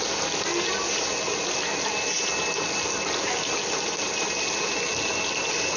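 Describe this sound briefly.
Fish steaks frying in hot oil in a metal wok: a steady sizzle.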